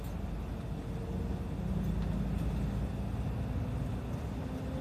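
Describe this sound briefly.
Route bus running along the road, heard from inside the cabin: a steady low engine and road rumble with a faint drifting engine tone.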